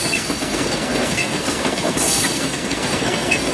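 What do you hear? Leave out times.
Freight train cars (tank cars, gondolas and bin-carrying flatcars) rolling past, their steel wheels making a steady rolling noise on the rail. Thin high-pitched wheel squeal runs through it, and later come repeated clicks as the wheels cross rail joints.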